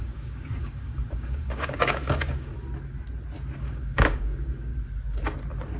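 A cardboard product box handled and turned over in the hands, giving a few light taps and scrapes: a cluster about one and a half seconds in and a sharper one a little past the middle, over a steady low hum.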